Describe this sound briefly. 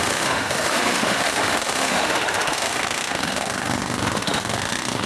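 A four-wheel ATV engine running and revving unevenly as the machine climbs over rocks and rough ground, its rumble rising and falling.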